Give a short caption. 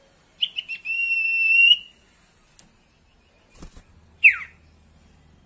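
Caged sirtu songbird calling.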